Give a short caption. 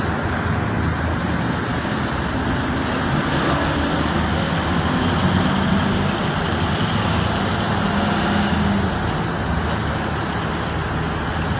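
Steady rumble and hiss of distant road traffic.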